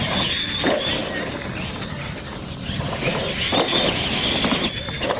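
Radio-controlled monster trucks racing over dirt: a high motor-and-gear whine that rises and falls, with several sharp knocks and clatters as the trucks bounce over the track.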